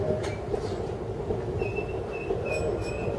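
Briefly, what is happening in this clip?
Keikyu electric train creeping through curves to its stop.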